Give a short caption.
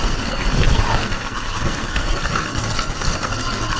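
Water park play area: scattered distant shouts and squeals of children over a steady hiss of spraying water.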